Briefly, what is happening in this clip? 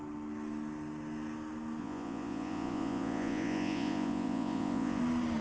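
Honda S2000 AP1's F20C four-cylinder engine, with decat pipe and HKS Hi Power exhaust, pulling hard on approach with its note climbing steadily.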